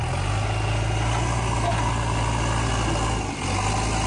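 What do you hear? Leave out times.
JCB 3DX backhoe loader's diesel engine working at close range, its revs rising and falling again and again as the front loader bucket is driven into a heap of soil.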